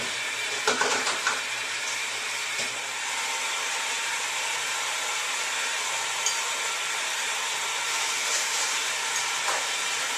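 Electric ice cream maker's motor running steadily, turning the canister in its ice-and-rock-salt bucket with a low hum and a mechanical rattle. Ice cubes clatter into the bucket about a second in, and there are a few more clinks near the end.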